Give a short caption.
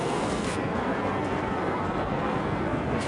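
Loud, steady rushing noise of wind buffeting the microphone, broken by several short gusts of brighter hiss.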